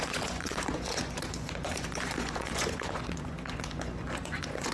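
Snack wrapper crinkling and crackling as a small packaged cake is handled and a piece broken off. The crackles are dense for the first few seconds, then thin out to a few scattered ones.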